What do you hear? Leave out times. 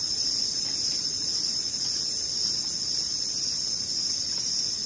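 A steady, high-pitched insect chorus.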